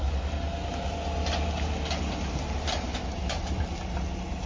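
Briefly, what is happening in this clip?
Pickup truck towing a travel trailer driving slowly away, its engine running low under scattered clicks and rattles.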